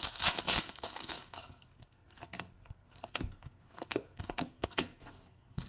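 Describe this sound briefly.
Trading-card pack wrapper being torn and crinkled in two stretches of crackling, with cards clicking and sliding against each other in between.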